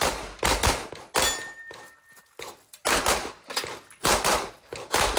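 Pistol shots fired in quick pairs, with short pauses between the pairs as the shooter moves between targets.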